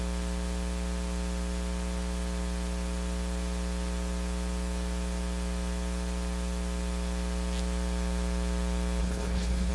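Steady electrical hum with a stack of overtones over a faint hiss, the kind of mains hum picked up by a sound system's microphone feed, with two faint ticks in the last few seconds.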